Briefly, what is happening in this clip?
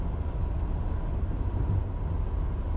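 Road and engine noise inside a moving car's cabin at highway speed.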